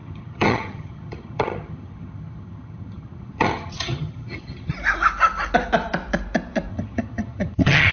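Wooden knocks and clacks from a cat's whack-a-mole toy box as its wooden pegs are pushed and the cat paws at the pop-up mouse. This is followed by a run of quick repeated pulses for a couple of seconds, and then by a few loud whacks near the end.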